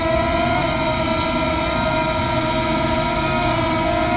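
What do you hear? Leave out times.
FIMI X8 Mini quadcopter drone hovering, its propellers giving a steady multi-toned whine that wavers slightly in pitch, over a low rumble of wind.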